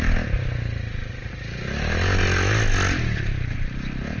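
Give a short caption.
GY6 scooter's single-cylinder four-stroke engine, big-bored to 82cc, revving up and easing off again and again under hard riding. Sharp knocks and clatter from the scooter jolting over bumps cut in several times.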